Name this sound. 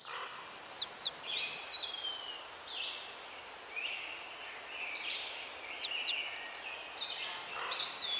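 songbird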